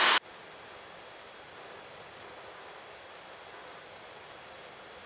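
Steady hiss on the helicopter's headset intercom and radio line, after a loud burst of radio static that cuts off sharply about half a second in.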